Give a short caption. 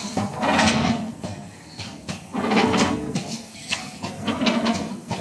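CNC knife pleating machine folding filter paper and feeding the pleats into its comb collector, running in a steady cycle.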